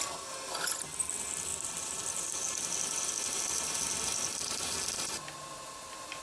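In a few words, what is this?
drill press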